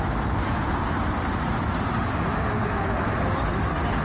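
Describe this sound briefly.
Steady low rumble of road traffic from a nearby road bridge, with a few faint high chirps.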